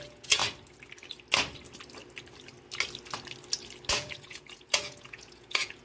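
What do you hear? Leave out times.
Thick, creamy egg noodles being stirred in a stainless steel pot: wet squelching, with irregular sharp clicks and knocks of the stirring utensil against the pot.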